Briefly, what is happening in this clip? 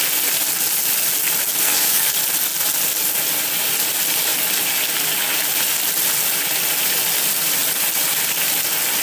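Water at a full boil in a stainless steel cooking pot on a stovetop: a steady, faint bubbling hiss.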